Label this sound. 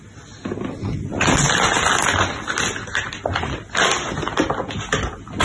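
baby walker toy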